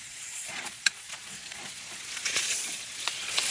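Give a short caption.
Rustling with scattered sharp clicks as a wire-mesh snake trap and its net sleeve are handled on dry leaf litter.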